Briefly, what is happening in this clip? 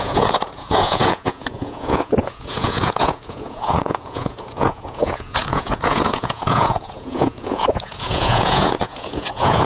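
Close-up biting and chewing of soft, powdery freezer frost: a dense, irregular run of crisp crunches and crackles, bite after bite, without a break.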